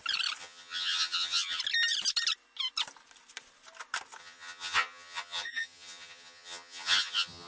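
Kitchen work at a toast shop's contact grill: squeaking and clattering as the grill is worked, with scattered clicks and two short high beeps, one about one and a half seconds in and one about five and a half seconds in.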